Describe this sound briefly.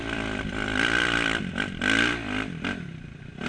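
Dirt bike engine revving up and down again and again as the rider works the throttle over rough trail, close to the rider's helmet, with rattles and knocks from the bike over rocks and roots.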